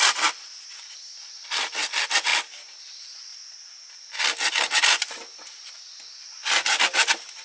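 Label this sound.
bamboo cutting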